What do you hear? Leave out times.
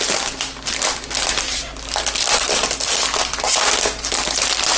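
Clear plastic packaging crinkling and crackling irregularly as it is opened and pulled off a strip of bagged diamond painting drills.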